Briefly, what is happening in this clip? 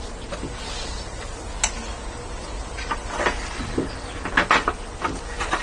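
Spoons and forks clinking and tapping against ceramic plates and bowls.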